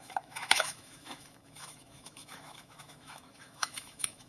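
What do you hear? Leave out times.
Hands unboxing a small cardboard product box: cardboard sliding and scraping, paper and a plastic bag rustling, with scattered sharper clicks and scrapes.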